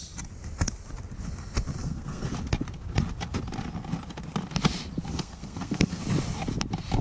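Irregular clicks and knocks of a thin power cable being pushed by hand into plastic clips under the car's dashboard trim, with rustling handling noise.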